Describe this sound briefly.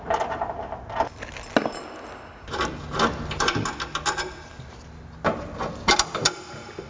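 Irregular clicks, clinks and knocks of loose bolts and metal hardware being handled and bagged.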